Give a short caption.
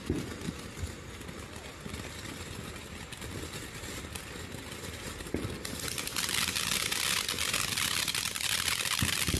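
Ground fountain firework spraying sparks.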